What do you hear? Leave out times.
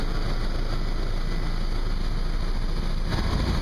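Helicopter engine and rotor noise heard from inside the cabin in flight: a steady, loud drone.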